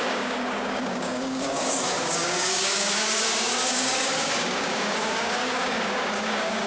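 DTM race cars' V8 engines at racing speed, pitch climbing and falling back again several times as they accelerate, shift and lift for the corners.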